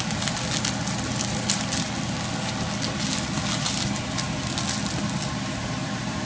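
Whippet puppies scuffling and wrestling on a fabric dog bed: scattered light rustles, pats and clicks of paws, claws and bodies on the bedding, over a steady low background hum.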